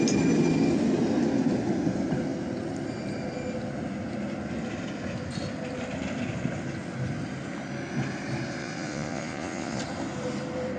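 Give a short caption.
Electric tram passing close and running off along a curved track.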